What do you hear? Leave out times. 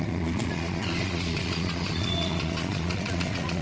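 Amusement-park kiddie train running past on its track, a steady low rumble with rapid rattling clatter from the wheels and cars.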